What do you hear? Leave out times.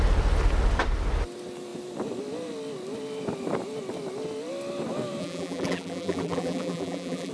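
Chevrolet Suburban running on a logging road, heard from a camera mounted on the outside of the vehicle.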